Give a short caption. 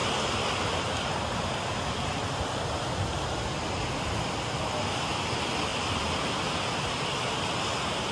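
Steady rush of a mountain waterfall, with turbulent water pouring and splashing.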